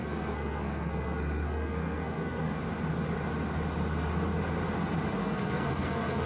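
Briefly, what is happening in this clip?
Tata Hitachi 200 excavator's diesel engine running steadily under digging load.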